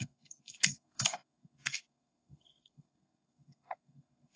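Light, scattered clicks of a computer keyboard and mouse, several in the first two seconds and a couple more near the end.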